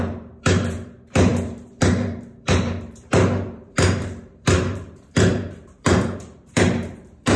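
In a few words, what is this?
hatchet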